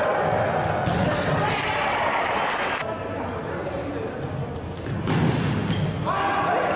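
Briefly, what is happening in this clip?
Futsal ball being kicked and bouncing on a wooden sports-hall floor, echoing in the hall, amid voices calling out from players and spectators.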